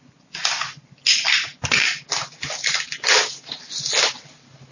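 Packaging on a sealed box of Upper Deck hockey cards being torn and crumpled as the box is opened: a string of irregular crinkling, crackling rasps, loudest about a second and two seconds in.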